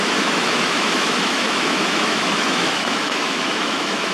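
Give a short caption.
Steady hiss of rain falling on the tree canopy, with a few sharp ticks scattered through it.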